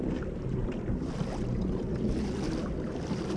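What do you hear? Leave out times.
Wind blowing across the microphone over water rushing and splashing along the hull of a kayak under way.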